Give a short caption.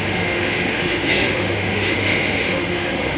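Belt-driven buffing machine running with a steady hum while a steel scissor blade is pressed against its spinning cloth buffing wheel, giving a hissing rasp that surges several times as the blade is worked across the wheel.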